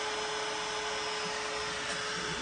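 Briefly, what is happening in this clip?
Homemade MDF CNC router milling pockets into a sheet: the spindle runs steadily while the stepper motors driving the belt axes whine at set pitches that switch on and off as the axes move.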